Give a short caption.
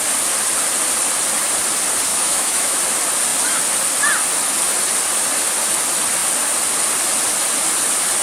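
River water running over rocks: a steady, even rush of flowing water.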